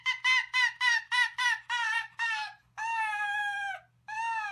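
Arctic fox 'giggling': a rapid run of high yipping calls, about four a second, then two longer drawn-out calls, the second dropping in pitch as it ends. It is the call this fox typically makes when sleepy.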